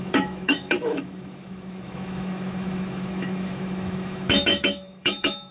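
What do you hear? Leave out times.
Metal spatula clinking and knocking against a metal cooking pot while rice is spread in it.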